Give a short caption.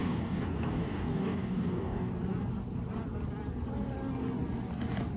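Buckfast honeybees humming and buzzing in and around an open Layens hive, with a few light clicks and knocks as frames are handled. A faint, high pulsing trill runs underneath.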